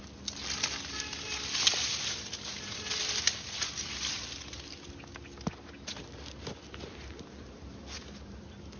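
Close rustling and scraping with scattered sharp clicks, loudest from about a half to four and a half seconds in, as a person shifts about on a rock right next to the recording phone. A faint steady low hum sits underneath.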